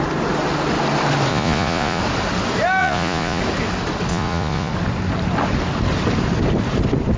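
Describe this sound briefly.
A boat's engine runs under a steady rush of wind and water.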